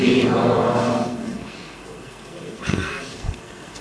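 A man's chanting voice trailing off at the end of a Sanskrit verse line, then a mostly quiet room with a short breath-like sound about three seconds in and a faint click just after.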